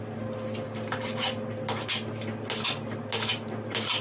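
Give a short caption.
Knife chopping cow tripe into pieces on a plastic cutting board.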